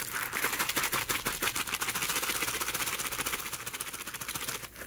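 A plastic MRE hot beverage bag holding water and instant coffee mix, shaken hard by hand to dissolve the coffee, sweetener and creamer. It makes a rapid, continuous crinkling rattle that dies away near the end.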